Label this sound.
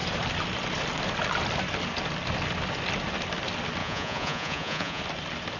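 water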